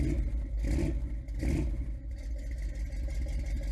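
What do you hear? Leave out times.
Car engine running.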